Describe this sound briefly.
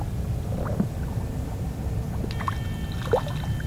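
Water sloshing and splashing over a steady low rumble, with a few short splashes.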